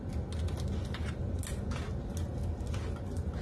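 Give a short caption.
A fork and a flat serving utensil clicking and scraping against a foil-lined metal loaf pan and a plate while a piece of meatloaf is cut and lifted out, a handful of separate light clicks over a steady low hum.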